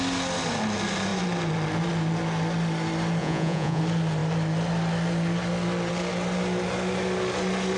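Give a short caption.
Diesel pulling engines at full throttle dragging a weight-transfer sled.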